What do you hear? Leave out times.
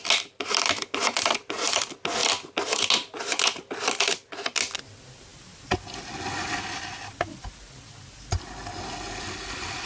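Kinetic sand being sliced with a knife, giving crisp crunchy crackles: short clusters of quick cuts.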